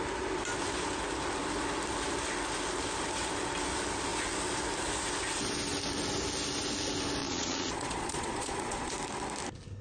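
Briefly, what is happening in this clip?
Kitchen utensils scraping and clinking against a non-stick pan as fried rice is tossed and stirred, over a steady hiss and with a few sharp clicks.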